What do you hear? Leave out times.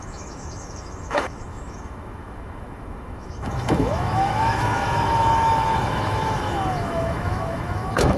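Power tailgate of a Mercedes GLE 500e SUV closing.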